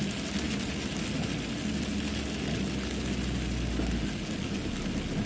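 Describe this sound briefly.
Car driving through a heavy downpour, heard from inside the cabin: a steady low rumble of engine and tyres on the wet road under an even hiss of rain.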